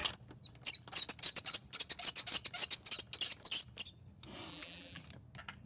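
Steel lug wrench spinning a lug nut onto a wheel stud: a quick run of metallic clicks, about six a second for some three seconds, then a short scraping rasp.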